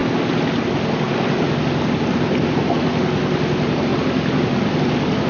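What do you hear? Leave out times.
Steady rush of river water with wind on the microphone, over a constant low hum.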